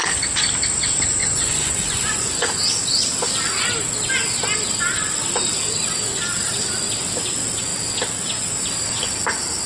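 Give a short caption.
A steady, high-pitched drone of insects.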